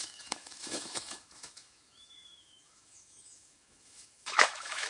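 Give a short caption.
Water splashing and sloshing at the water's edge.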